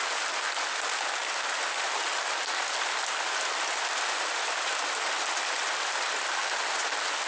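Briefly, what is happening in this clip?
Steady rain falling, an even hiss of drops with a few sharper drip ticks scattered through it.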